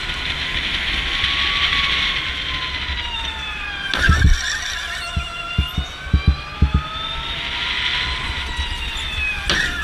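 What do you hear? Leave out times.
Electric go-kart's motor whining, its pitch climbing as the kart accelerates down each straight and dropping off into the corners, over and over.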